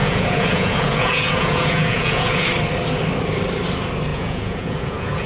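Helicopter flying overhead and away, its rotor and engine noise fading steadily.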